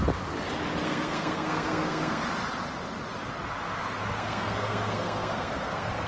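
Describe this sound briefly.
Steady road traffic noise, a hiss of tyres with a low engine hum.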